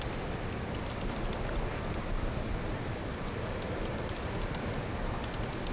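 Computer keyboard typing: faint, irregular key clicks over a steady background din.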